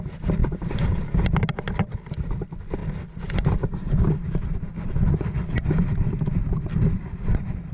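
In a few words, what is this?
wind noise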